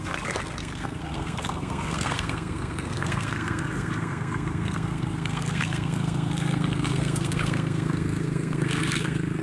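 Hands splashing and squelching in shallow muddy water, with scattered short splashes, over a steady low hum that grows slightly louder. Everything cuts off suddenly near the end.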